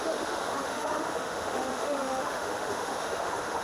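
Creek water spilling over rocks, a steady even running sound.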